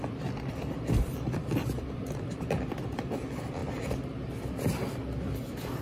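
Hand rubbing and handling a cardboard product box, with four short knocks about a second and a half apart, the first the loudest, over a steady low rumble.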